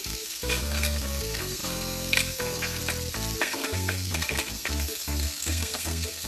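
Sizzling of food frying in a pan, standing in for stir-fried vegetables, with short clicks as plastic toy pieces are stirred with a plastic spatula.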